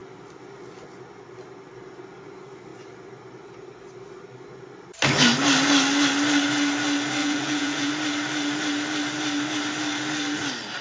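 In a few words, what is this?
blender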